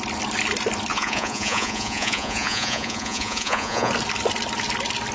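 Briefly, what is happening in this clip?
Water splashing and churning steadily as a paddle wheel spins through a tub of water, with a steady hum underneath.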